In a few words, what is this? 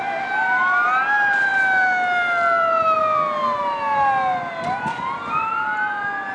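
fire engine siren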